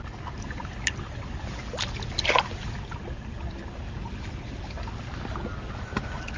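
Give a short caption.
Shallow stream water trickling steadily, under a low rumble. A few short sharp noises break in.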